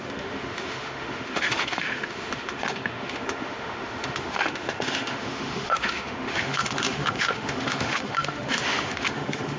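Split firewood being handled and knocked together, with small splinters snapped off it: a string of sharp, irregular wooden knocks and cracks.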